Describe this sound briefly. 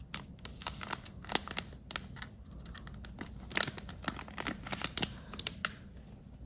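Wrapping on a trading card box being torn and crinkled as the box is opened by hand.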